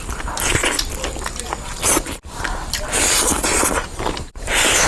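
Close-miked eating: biting into and chewing an air-fried chicken wing, a run of irregular crunches, clicks and mouth noises. The sound cuts out briefly twice.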